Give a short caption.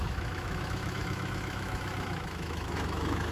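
Kubota M6040SU tractor's four-cylinder diesel engine running steadily under load as it pulls a disc plough through wet paddy mud.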